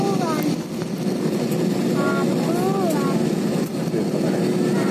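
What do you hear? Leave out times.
Jet airliner's engines heard from inside the passenger cabin during taxi.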